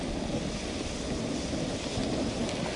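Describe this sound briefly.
Steady rushing noise of a dog sled gliding along a packed snow trail, its runners on the snow mixed with wind on the microphone, with a few faint ticks.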